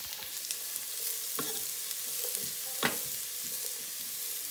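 Diced onions sizzling in hot olive oil in a pot while being stirred, with two sharp knocks of the utensil against the pot, the louder about three seconds in.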